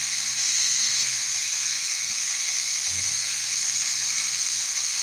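LEGO Technic electropneumatic gearbox model running on its motors: a steady high whirring hiss with a faint low hum beneath, while its pneumatic system builds air pressure for the next shift. A soft low thump about two and a half seconds in.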